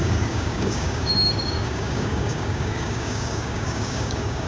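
Container truck's diesel engine idling with a steady low rumble, heard from inside the cab, over the noise of surrounding street traffic. A brief high-pitched tone sounds about one and a half seconds in.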